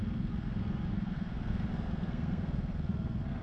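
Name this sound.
vehicle engine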